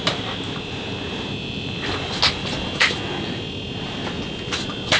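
A freshly caught crappie being unhooked and handled: a few sharp clicks and taps, two near the start, two in the middle and one near the end, over a faint steady high-pitched whine.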